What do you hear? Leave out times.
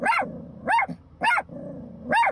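Chihuahua barking inside a car, at someone passing outside.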